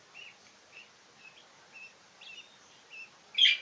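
Two-week-old lovebird chicks calling faintly in short peeps every half second or so, with one louder, raspy call near the end.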